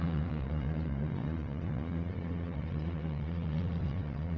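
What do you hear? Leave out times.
Freight train container wagons rolling slowly past: a steady low rumble of steel wheels on rail.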